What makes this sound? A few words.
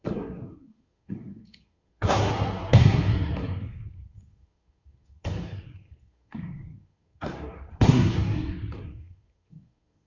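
basketball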